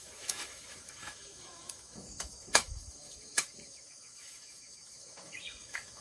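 Scattered light clicks and knocks of kitchen utensils and dishes being handled on a table, the sharpest about two and a half seconds in. Behind them runs a steady high-pitched hum of crickets and insects, with a few bird chirps near the end.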